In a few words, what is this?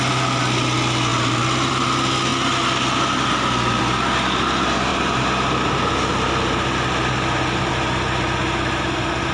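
backhoe loader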